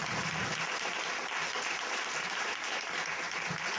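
A seated audience applauding, many hands clapping steadily.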